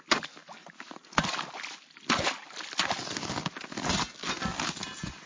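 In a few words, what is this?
ice chisel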